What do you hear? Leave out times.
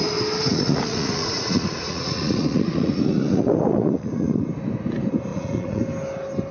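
The 80 mm electric ducted fan of a Freewing F9F-8 Cougar RC jet whines in flight.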